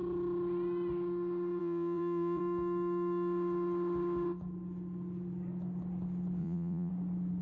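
Sustained drone of steady pitched tones from a fan-and-pipe wind performance instrument: a low hum runs throughout under a higher tone with overtones. The higher tone cuts off suddenly about four and a half seconds in and comes back shortly before the end, leaving the low drone alone in between. A brief warbling chirp sounds about a second in.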